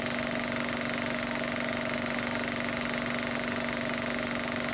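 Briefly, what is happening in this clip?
FPV drone's electric motors and propellers running, a steady multi-tone whine with a noisy hiss.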